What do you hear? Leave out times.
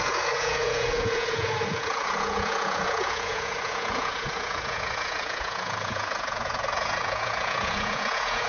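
Farm tractor engine running.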